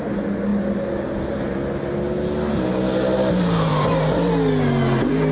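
Toyota GR GT3 prototype race car passing close by at speed, its engine, thought to be a twin-turbo V8, giving a deep, bassy note. The pitch holds steady, steps down a couple of times about two and a half seconds in, then falls away as the car goes by and heads off.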